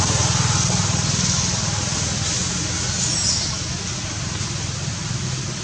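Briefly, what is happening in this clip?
Engines of passing road vehicles.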